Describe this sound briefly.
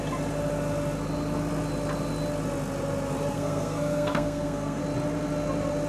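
JCB backhoe loader's diesel engine running steadily while its backhoe arm digs soil. A few short, sharp knocks sound through it.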